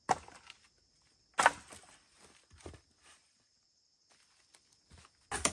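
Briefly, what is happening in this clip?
Split firewood logs clunking against each other as they are handled and stacked.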